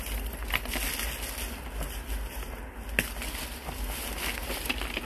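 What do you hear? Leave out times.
Dry grass being pulled up by hand and pushed onto a pile, rustling and crackling in a quick irregular run of small snaps.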